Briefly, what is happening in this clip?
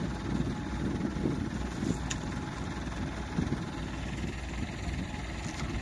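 Engine of a tracked Massey Ferguson tractor running steadily while it is stuck in a paddy-field mud hole.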